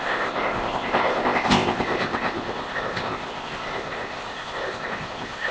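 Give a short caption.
JR Freight container train passing over a level crossing.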